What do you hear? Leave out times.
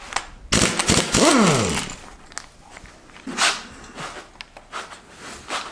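Air impact wrench firing a short burst on the timing chain sprocket bolt of a Ford 5.0 engine, its motor winding down in a falling whine after the trigger is released. Scattered light clicks and clinks of metal parts being handled follow.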